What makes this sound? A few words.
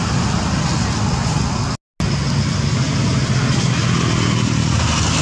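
ambient noise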